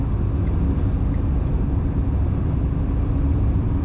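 Car cabin noise while driving at speed: a steady low rumble of road and engine, with a faint steady hum running through it.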